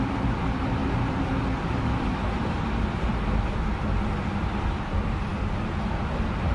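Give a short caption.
Steady road and engine noise heard from inside a car driving through a road tunnel, mostly a low tyre rumble.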